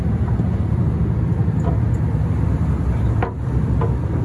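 Fishing boat's engines running with a steady low rumble, with a couple of light knocks about three and a half seconds in.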